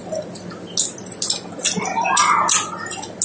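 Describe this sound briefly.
Close-up eating sounds: chewing with irregular wet lip smacks.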